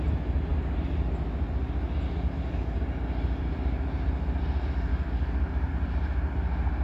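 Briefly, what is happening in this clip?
Passenger train cars rolling over a bridge and away: a steady low rumble with a rushing noise.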